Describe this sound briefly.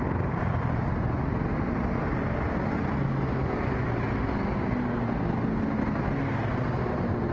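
Road traffic heard from a moving vehicle: a steady loud rush of motorcycle and car engines, with engine pitch rising and falling.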